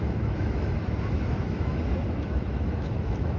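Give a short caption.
Steady outdoor ambience: a low, even rumble with a faint murmur of distant voices.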